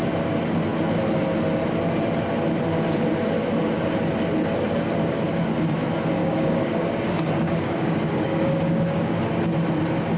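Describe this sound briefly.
John Deere 9600i self-propelled forage harvester running under load while chopping corn, heard from inside its cab: a steady, loud machine drone with a few held tones.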